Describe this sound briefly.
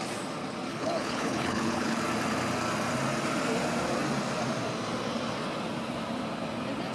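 Steady city street noise: a double-decker bus running close by amid traffic, with indistinct voices of passers-by.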